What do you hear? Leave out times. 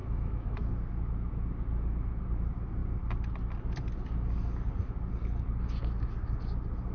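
Car driving slowly over a rough dirt desert track, heard from inside the car: a steady low rumble of engine and tyres with scattered clicks and rattles from the bumpy ground.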